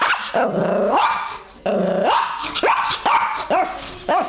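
Petit Brabançon dog giving a rapid string of growls, barks and yips, their pitch bending up and down, while in a play-bow: play-growling.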